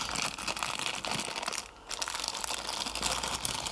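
Plastic packaging crinkling and rustling as it is handled, with a short break about two seconds in.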